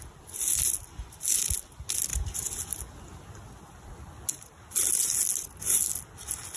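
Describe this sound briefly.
Loose rock chips crunching and rattling in a string of short, scratchy scrapes as a hand sifts through them and picks out a fragment.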